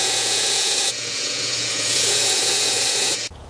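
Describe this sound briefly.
Belt grinder sanding the bandsaw-cut end of a thin-wall aluminum tube back to the scribed line: a steady rasping hiss over the electric motor's hum.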